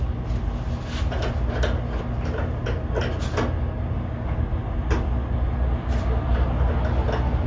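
Scattered light clicks and knocks of a plastic bug deflector visor being handled and pressed against the front edge of a car hood while it is fitted, with the loudest knocks near the end. A steady low hum runs underneath.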